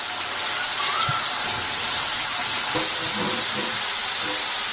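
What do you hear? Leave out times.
Onion paste frying in hot oil in a karahi: a steady sizzle and crackle, with a few sharp clicks.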